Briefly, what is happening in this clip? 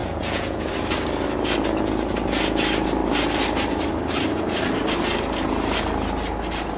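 Feet scuffing and shuffling on a trampoline mat as two people wrestle. Under it, a steady engine drone from nearby machinery.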